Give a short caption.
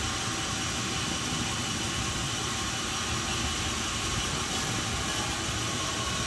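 Large vertical band saw running steadily as boards are fed through it: an even, loud hiss with a few faint steady tones in it and no breaks.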